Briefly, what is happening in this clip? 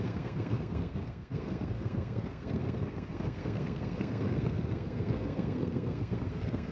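Steady wind rush on the microphone of a motorcycle at road speed, with the BMW R1200GS's flat-twin engine and tyre noise underneath.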